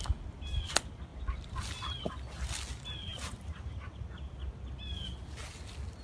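Short, high, falling animal calls, five of them about a second apart, with crackling rustles and one sharp click about half a second in.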